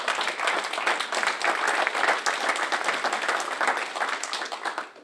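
Audience applauding: a dense run of clapping that tails off and fades out near the end.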